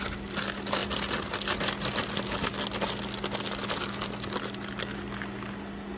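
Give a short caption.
Plastic bag crinkling and rustling as it is handled, over a steady low hum.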